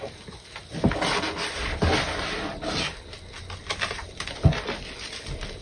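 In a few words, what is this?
sponge squeezing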